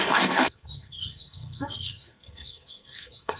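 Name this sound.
bird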